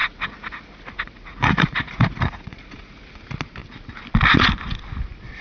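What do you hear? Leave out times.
Irregular scraping, knocking and rustling of a person crawling through a narrow rock passage, with clothing and the handheld camera rubbing and bumping against stone.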